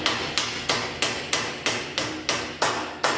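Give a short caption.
Red soft-faced hammer tapping a nylon torsion bar bush into a sprint car chassis tube.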